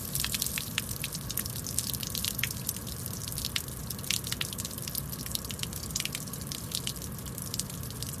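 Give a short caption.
Water draining from a boat hull's drain hole in a thin stream and splashing onto wet pavement.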